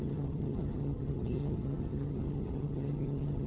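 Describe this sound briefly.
Sri Lanka Railways Class M4 Canadian-built diesel locomotive running steadily under way, heard from the front of the engine: a constant loud engine drone mixed with wheel and rail noise.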